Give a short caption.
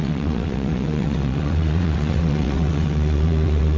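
Wright Eclipse bus heard from inside the passenger cabin while under way: a steady low engine drone with road and tyre noise.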